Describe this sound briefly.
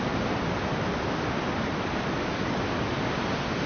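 Ocean surf washing onto a beach.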